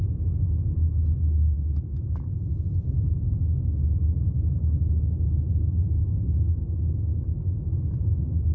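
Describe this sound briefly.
Car driving, heard from inside the cabin: a steady low rumble of road and engine noise.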